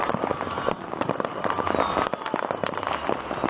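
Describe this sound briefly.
Fireworks going off.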